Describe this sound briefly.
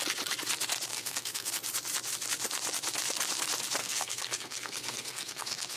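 A dense, irregular crackle of many small clicks and ticks, mostly high-pitched.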